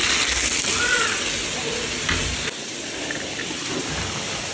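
Chicken breast pieces sizzling in a frying pan in hot oil and the juices they have released. There is a click about halfway through, after which the sizzle is quieter.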